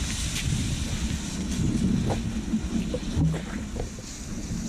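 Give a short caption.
Kick sled runners scraping and rumbling over lake ice, with wind buffeting the microphone and a few knocks.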